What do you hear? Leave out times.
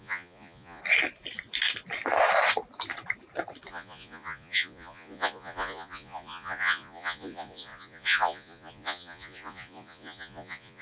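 Close-miked eating sounds: a person biting and chewing sauce-coated food, with many quick wet mouth clicks and smacks.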